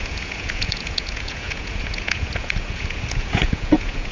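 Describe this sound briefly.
Wind noise on the microphone in steady rain.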